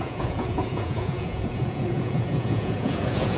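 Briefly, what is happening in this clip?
JR Freight container wagons rolling past close by at speed: a steady wheel-on-rail rumble with clickety-clack and occasional sharp clanks over the rail joints.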